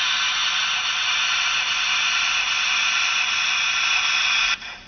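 Sound decoder of a model Gr.685 steam locomotive playing a loud, steady steam hiss through its small onboard speaker, with no low end; the hiss cuts off suddenly near the end as the model starts to pull away.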